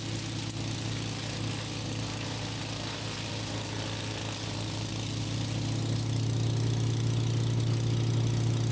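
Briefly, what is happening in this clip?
Hansa wood chipper running and chipping tree branches, blowing the chips out through its discharge chute: a steady, loud machine noise.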